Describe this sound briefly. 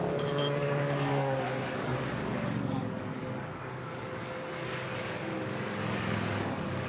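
A stream of motorcycles passing close by one after another, each engine note swelling and changing pitch as the bike goes by, with no break between them.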